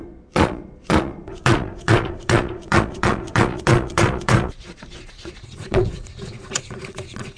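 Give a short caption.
A mallet strikes a hand impact driver seated in a rusted screw of a cast-iron handle bracket, driving it to loosen the seized screw.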